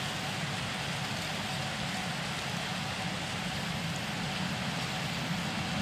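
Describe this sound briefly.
A Gleaner S77 combine harvesting corn with a tractor and grain cart running alongside: a steady engine drone under a constant rushing hiss, with a faint steady whine.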